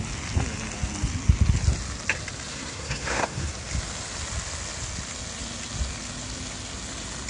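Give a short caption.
Vegetables sizzling in oil in a cast-iron skillet over a campfire, a steady frying hiss.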